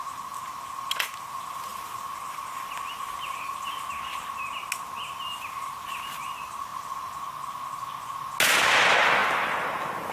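A single shotgun blast about eight and a half seconds in, fading out over a second or so. Earlier there is one sharp click about half a second in, and a steady high tone runs underneath with faint chirps.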